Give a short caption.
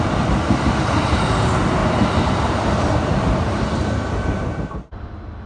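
Kintetsu electric trains running through a station, with wheels rumbling and clacking over the rail and a steady motor whine.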